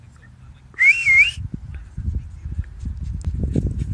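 A person whistling a short wavering call, about half a second long, about a second in, calling the beagle in. After it, low rumbling and thumping noise on the microphone builds as the dog runs up.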